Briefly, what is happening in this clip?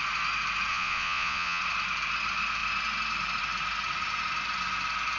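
Model train locomotives running along the layout's tracks, their small electric motors and gears giving a steady whine.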